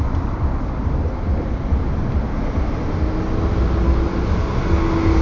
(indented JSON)
{
  "title": "Av. Panorama, Valle del Campestre, León, Gto., Mexico - Bulevar Campestre, en el Parque de Panorama durante el primer día de la fase 3 de COVID-19.",
  "date": "2020-04-21 14:55:00",
  "description": "Campestre boulevard in Panorama Park during the first day of phase 3 of COVID-19.\n(I stopped to record while going for some medicine.)\nI made this recording on April 21st, 2020, at 2:55 p.m.\nI used a Tascam DR-05X with its built-in microphones and a Tascam WS-11 windshield.\nOriginal Recording:\nType: Stereo\nEsta grabación la hice el 21 de abril 2020 a las 14:55 horas.",
  "latitude": "21.15",
  "longitude": "-101.70",
  "altitude": "1825",
  "timezone": "America/Mexico_City"
}